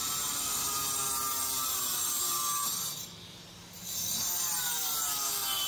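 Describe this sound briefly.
A power tool whining as it cuts, its pitch sliding up and down.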